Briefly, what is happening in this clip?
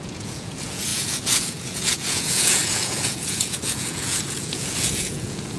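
Wind buffeting the microphone throughout.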